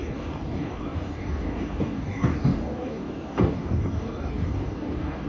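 R46 subway car running along the track, heard from inside the car: a steady low rumble with several wheel clacks over rail joints, the loudest a little before three and a half seconds in.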